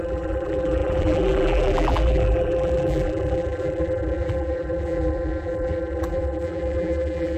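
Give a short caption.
A steady machine hum with tissue rubbing and tapping on LCD glass while glue residue is wiped off.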